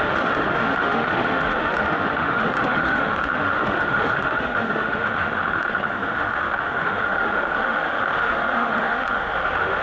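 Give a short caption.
Motor vehicle's engine running steadily while travelling, heard from an onboard camera.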